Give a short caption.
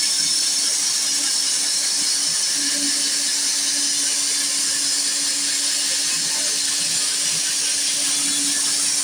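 Wood-Mizer LX250 band sawmill running: a steady high-pitched whine over a steady hum from the running saw head.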